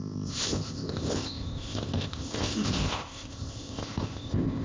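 Single-layer hammock fabric rustling and swishing in several short bursts as a person settles his weight into it and swings back to lie down.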